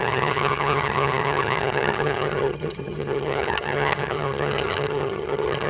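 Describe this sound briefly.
Electric RC truck's motor and drivetrain whining steadily as it drives over rough, grassy ground.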